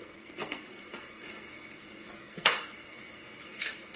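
A few sharp clinks and taps of kitchenware as spices are spooned into a small glass jar, the loudest about two and a half seconds in, over the faint steady hiss of onions sizzling in oil.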